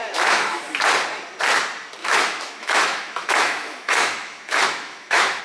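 A congregation clapping together in a steady rhythm, a little under two claps a second, with a short echo of the room after each clap.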